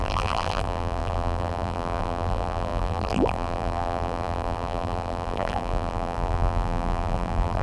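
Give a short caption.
Small splashes and drips of river water as hands work a fish in a landing net held in the shallows, about five spread out over a steady low rumble.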